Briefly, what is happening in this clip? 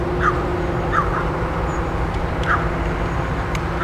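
Steady low rumble with a droning hum from the large ship and its escort tug under way.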